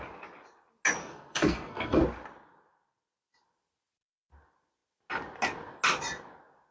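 Plastic hanger bracket knocking and clicking against the stainless steel tube of a cloth drying stand as it is tilted and pushed on until it locks in place. Three sharp knocks come about half a second in, then a pause, then three or four more near the end.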